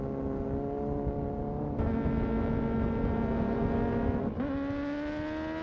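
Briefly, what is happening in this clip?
Sport motorcycle engine accelerating through the gears on the road. Its pitch climbs and drops sharply at each gear change several times.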